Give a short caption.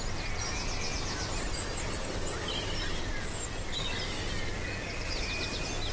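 Dawn chorus: several songbirds singing at once, with rapid trills and high chirps overlapping throughout, over a steady low rumble.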